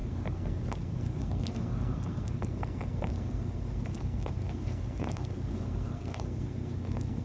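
Dog licking and nibbling at its own paw, a faint, irregular run of small wet clicks and smacks over a steady low hum.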